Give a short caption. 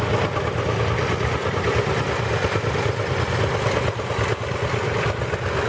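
Engines of vintage farm tractors running as they drive past one after another, among them single-axle tractors pulling trailers.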